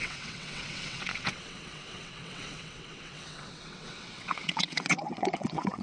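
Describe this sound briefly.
Inflatable dive boat running fast over choppy sea: a steady rush of water with a low motor note, broken by a few sharp knocks.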